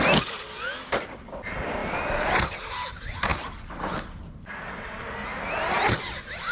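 Traxxas Maxx V2 RC monster truck on a 6S battery driving over rough concrete: its brushless motor whines up and down with the throttle over the rasp of the tyres. A few sharp knocks come as it bounces.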